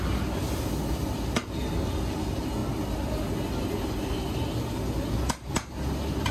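A long metal ladle stirring rice boiling in a huge steel cooking pot. It scrapes at first, then knocks sharply against the pot about one and a half seconds in and three times close together near the end, over a steady low rumble.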